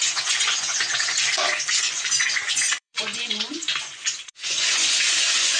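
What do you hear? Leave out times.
Eggs sizzling in hot oil in a metal kadai while a metal spatula scrapes and taps against the pan, stirring and breaking them into a scramble.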